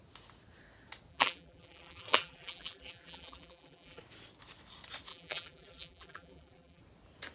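A small cosmetics product box being fiddled with and pried open by hand: faint crinkling and scattered clicks, with two sharper snaps about one and a half seconds in and again a second later.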